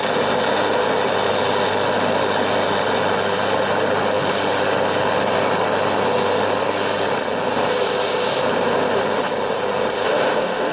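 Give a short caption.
Sony CFM-155S radio cassette recorder's speaker playing loud radio hiss and static with a steady whistle, as its dial is tuned on the medium-wave band.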